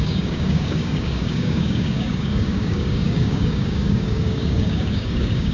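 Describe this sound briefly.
Evening outdoor ambience: a low steady rumble, with birds giving short rapid series of high chirps a few times.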